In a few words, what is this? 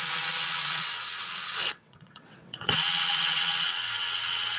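electric ratchet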